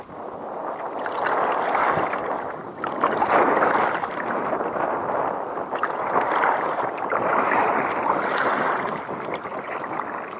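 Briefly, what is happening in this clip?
Kayak paddling: paddle blades dipping and splashing in moving river water.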